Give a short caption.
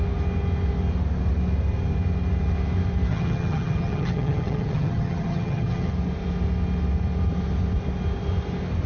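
BNSF double-stack intermodal freight train rolling past, its container cars' wheels on the rails making a steady low rumble with a few steady tones riding over it.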